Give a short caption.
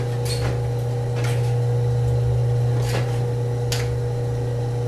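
Industrial overlock (serger) machine running a seam on a bra cup: its motor hums steadily.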